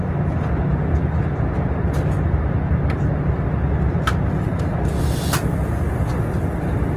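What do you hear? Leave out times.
KTX high-speed train running, heard from inside the passenger car: a steady low rumble.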